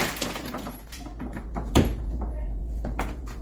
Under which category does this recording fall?
Sound effects > Objects / House appliances